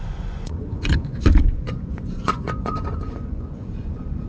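A handful of sharp metal clicks and knocks from a brake rotor and caliper being handled and fitted onto a car's rear hub, the loudest about one and a half seconds in; one knock about halfway through leaves a short ring.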